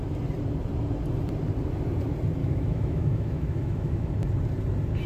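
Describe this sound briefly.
Steady low rumble of a car driving along the road, heard from inside the cabin: engine and road noise.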